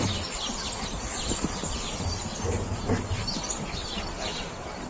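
Puppies scuffling and play-fighting on dirt ground with a larger dog, with scattered short high squeaks and patter of paws.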